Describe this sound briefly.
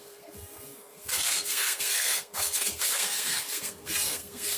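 Pen scratching on a sheet of paper taped to a wall.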